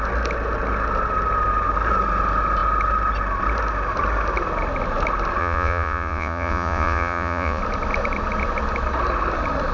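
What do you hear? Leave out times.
Kawasaki Ninja 250FI's parallel-twin engine running under way, its pitch rising and falling as the rider revs up and eases off.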